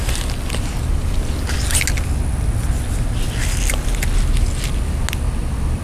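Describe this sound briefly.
Handling noise of a spinning rod and reel: scattered small clicks and scrapes over a low rumble.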